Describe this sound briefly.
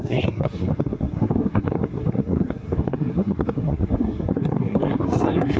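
1960s GE oscillating desk fan running, its air buffeting the microphone with a rough rumble and flutter.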